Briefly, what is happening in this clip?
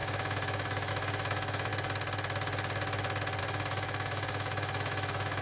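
8 mm cine projector running: a steady mechanical whir with a fast, even clatter from the film advance over a constant low hum.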